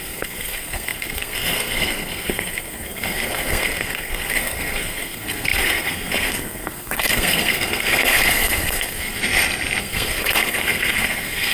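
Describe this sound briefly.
Trek Remedy 9 mountain bike riding fast down a dry dirt trail: tyres crunching over dirt and gravel, the bike rattling and clicking, with wind on the microphone.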